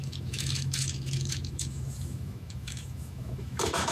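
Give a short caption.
Fidget toys being handled, sorted and set down.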